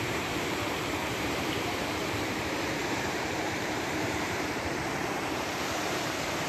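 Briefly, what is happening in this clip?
Muddy floodwater rushing down a river channel in a steady rush.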